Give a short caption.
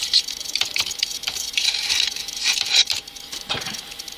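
Computer keyboard keystrokes.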